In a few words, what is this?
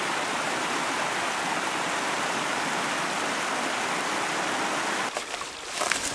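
stream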